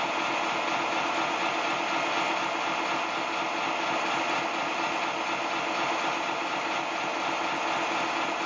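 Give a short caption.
Small electric water pump of an RC fire truck running steadily with a buzzing, rasping drone while its monitor sprays water and foam.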